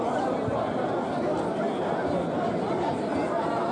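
Steady hubbub of many people talking and calling out at once, echoing in a large hall: the background chatter of spectators and coaches at a grappling tournament.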